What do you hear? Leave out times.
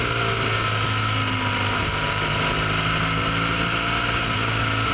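Motorcycle engine heard from the rider's own bike under way, its pitch stepping up and down with throttle and gear changes, over a steady rush of wind.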